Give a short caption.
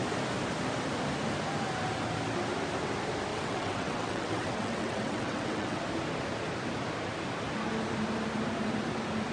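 Steady rushing noise, even and unbroken, like running water or a strong air flow.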